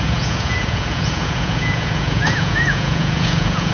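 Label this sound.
vehicle engine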